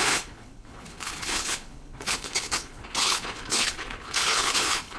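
Wrapping paper crinkling and tearing by hand in a series of short rips as a hole is torn through it.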